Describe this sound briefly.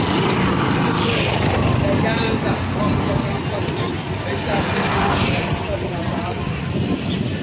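Roadside street traffic.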